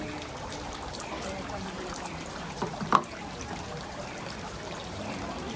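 Steady wash of outdoor crowd noise with faint distant voices, and one brief sharp sound a little over two and a half seconds in.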